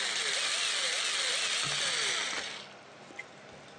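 Black & Decker cordless drill running for about three seconds as it drills a hole in a 3D-printed plastic enclosure, its motor pitch wavering up and down as the bit bites, then stopping. A few light clicks follow.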